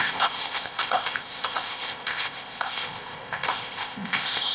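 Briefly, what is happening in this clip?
A hand squeezing and mixing milk-moistened bread crumbs into a dough in a plastic bowl: soft squishing with scattered taps and rustles.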